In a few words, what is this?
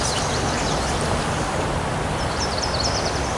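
bird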